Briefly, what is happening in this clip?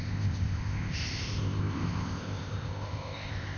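Road traffic passing close by: a motor vehicle's engine pulling away.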